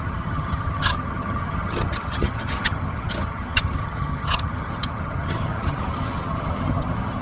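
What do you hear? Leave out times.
Steady low rumble of a car cabin.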